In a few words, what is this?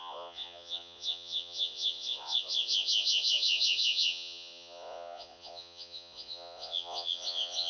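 meerkat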